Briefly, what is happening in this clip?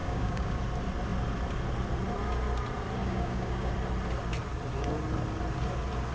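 Fishing boat's engine running with a steady low hum, with a few light clicks now and then.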